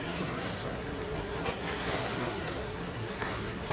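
Steady harbour ambience: wind rumbling on the microphone over water lapping against the hulls of moored tugboats, with a couple of faint knocks.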